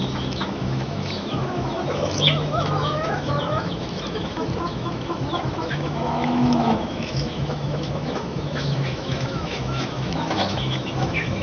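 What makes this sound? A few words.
chickens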